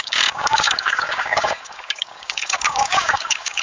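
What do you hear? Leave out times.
Light metallic clinking and rattling from hand work at a car's front wheel hub as the wheel and its nuts are fitted: many quick, irregular clicks and clinks of metal on metal.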